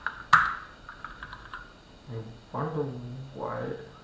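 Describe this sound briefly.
A few computer keyboard keystrokes.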